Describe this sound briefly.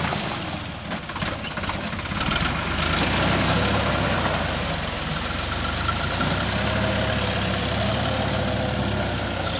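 Diesel farm tractor engine running steadily as it pulls a rotary tiller through a flooded, muddy paddy field.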